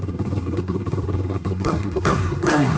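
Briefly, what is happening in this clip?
BBR MM12P pit bike's Daytona four-stroke single-cylinder engine running through an open D3 exhaust with no insert, cold and just started on the first kick.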